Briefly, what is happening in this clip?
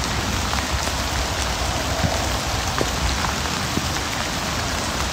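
Steady light rain falling on a water surface: a faint, even hiss with a few separate drop ticks.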